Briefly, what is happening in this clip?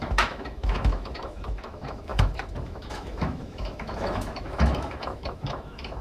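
Foosball table in fast play: the hard ball knocking against the plastic men and the table walls, with steel rods clacking and rattling. Several sharp, louder knocks stand out among quicker clicks.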